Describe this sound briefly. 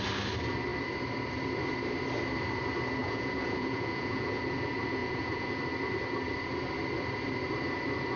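Washing machine running, its electric motor sounding steadily.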